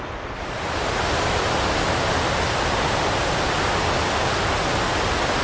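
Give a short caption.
Whitewater of a mountain creek rushing over boulders in a steady, loud rush.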